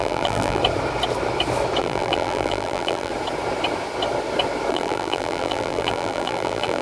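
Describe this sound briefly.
A car's turn-signal indicator ticking at an even pace inside the cabin, over the low hum of the idling engine.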